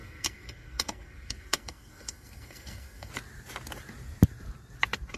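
Scattered sharp clicks and taps of metal bolts being handled and set into a hard plastic scooter body panel, with one louder knock about three quarters of the way through and a quick run of clicks just after.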